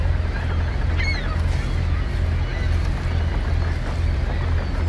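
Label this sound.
gull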